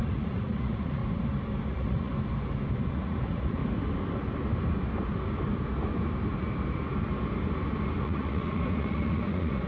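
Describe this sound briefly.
Tsukuba Express commuter train heard from inside the car while running at speed.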